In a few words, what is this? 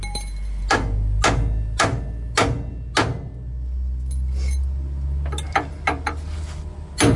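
hammer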